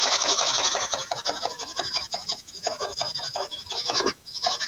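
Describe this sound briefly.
Pencil shading on sketchbook paper.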